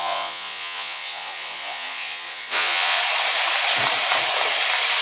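Papri dough discs deep-frying in oil on medium heat: a steady sizzle that turns abruptly louder about two and a half seconds in.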